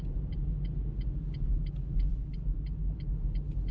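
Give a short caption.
Car engine and road rumble heard from inside the cabin while driving slowly in heavy traffic.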